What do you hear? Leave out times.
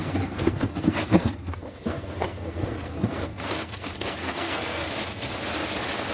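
Tissue paper crinkling and cardboard and fabric rustling as a shoe box is unpacked by hand, with scattered small clicks and scrapes.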